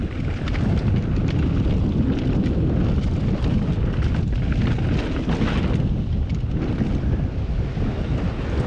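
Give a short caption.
Wind buffeting the microphone of a mountain bike rider's action camera on a fast downhill run. Under it, knobby tyres roll over a dirt trail and the bike gives off scattered clicks and rattles.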